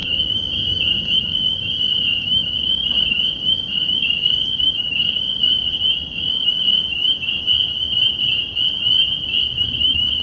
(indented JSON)
{
  "title": "Jet Flies Over Kejimkujik National Park Nova Scotia",
  "latitude": "44.41",
  "longitude": "-65.25",
  "altitude": "100",
  "timezone": "Europe/Berlin"
}